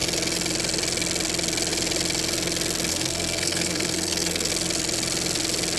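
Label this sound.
engine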